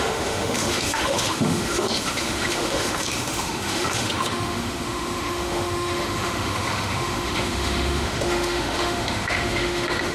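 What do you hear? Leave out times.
Water running steadily from a bathroom tap into the sink.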